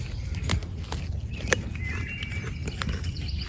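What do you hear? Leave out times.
Pygmy goats grazing close by: scattered sharp clicks and tearing as they crop grass and dandelions.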